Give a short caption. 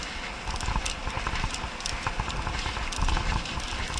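Mountain bike ridden over a rutted, sandy dirt track. The bike and its mounted camera keep up a continual rattling and clicking over the bumps.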